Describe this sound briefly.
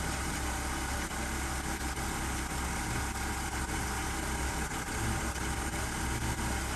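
Mercedes-Benz 307D van's diesel engine running under way, heard from inside the cab as a steady deep drone with road noise.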